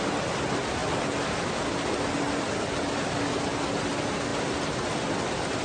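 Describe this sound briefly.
A waterfall's steady rush of falling water.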